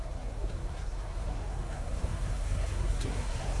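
Steady low rumble of outdoor background noise, with faint voices now and then.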